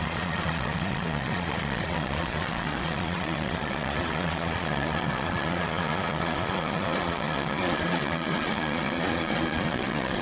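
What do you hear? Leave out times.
Freight cars (covered hoppers, boxcars and wrapped-lumber cars) rolling past on the track: a steady, continuous rumble of steel wheels on rails.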